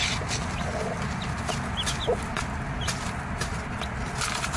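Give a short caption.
Six-day-old chicks peeping in short, high, falling notes, with a few soft clucks from the mother hen and scattered clicks of pecking.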